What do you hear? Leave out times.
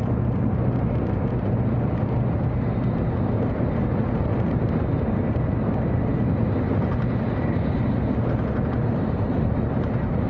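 Cabin running noise of a 700 series Shinkansen at speed: a steady low rumble with an even rushing hiss over it, unchanging in level.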